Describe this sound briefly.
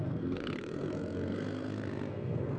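Utility ATV engines racing, revving up and down over and over as the quads accelerate and back off around a dirt track, with several machines overlapping.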